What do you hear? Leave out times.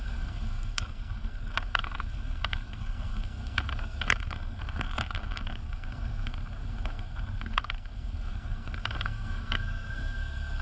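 Quad ATV engine running steadily while riding a rough trail, with a higher whine that comes and goes. Scattered knocks and clatter run through it.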